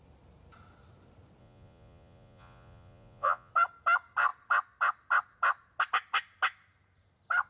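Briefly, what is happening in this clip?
Wild turkey alarm-putting.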